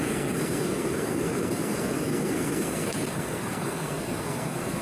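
Primus gas camping stove burner running with a steady rushing roar under a steaming pot, and a single light click about three seconds in.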